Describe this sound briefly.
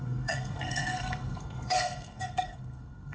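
Hot tea water pouring through a metal mesh strainer into a pressure cooker, with the strainer clinking and ringing against the pot.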